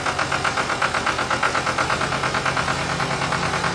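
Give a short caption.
Tractor-style engine running with a rapid, even knock.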